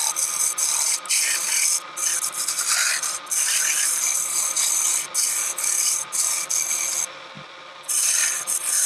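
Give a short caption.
Turning tool cutting a spinning pine blank on a small benchtop wood lathe: a scraping hiss in short, irregular passes with brief lulls, over the lathe's steady hum.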